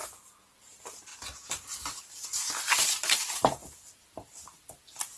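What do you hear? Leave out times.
Pages of a small children's picture book being handled and set down: soft paper rustles and light clicks and taps.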